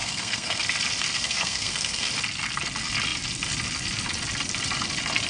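Tiger prawns deep-frying in hot oil in a large aluminium pot: a steady sizzle with small crackles, stirred with a wooden spatula.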